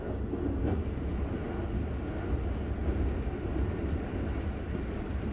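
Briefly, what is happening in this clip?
Steady in-car running noise of a Keikyu 1000-series electric train: the rumble of wheels on rail at speed, with a few faint clicks from the track.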